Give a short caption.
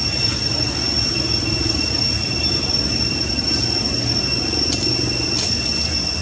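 Insects droning in two steady high-pitched tones over a continuous low rumble of background noise.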